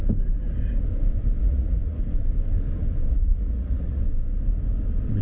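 Steady low rumble of a car driving along a street, road and engine noise with no distinct events.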